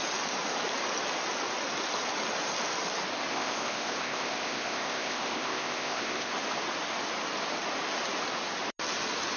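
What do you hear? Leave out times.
Rushing river water, a steady hiss.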